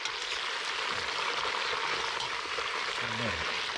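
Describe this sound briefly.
Pieces of goat meat sizzling steadily in hot fat in a cauldron, while a metal spoon stirs and turns them.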